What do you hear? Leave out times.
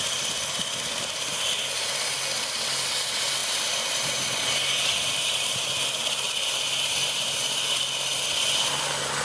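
Rescue helicopter's turbine engine running on the ground with a steady high whine over a low drone.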